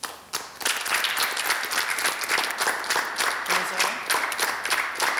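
Studio audience applauding a guest's entrance: a few scattered claps, then steady applause from about half a second in.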